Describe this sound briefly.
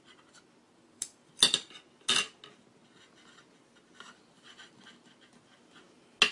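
Chopsticks clicking and tapping against a ceramic serving plate and spoon while pieces of chicken are picked up: scattered light clicks.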